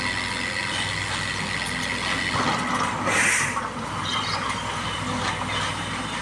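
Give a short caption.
Sany SY225 hydraulic excavator's diesel engine running steadily under load as it digs and swings.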